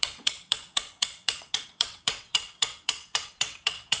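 Light metal-on-metal tapping, about four even taps a second, each with a short ring: a small hammer or tool tapping at the gudgeon (wrist) pin of a piston from a Yamaha Wave Blaster two-stroke jet-ski engine to drive it out.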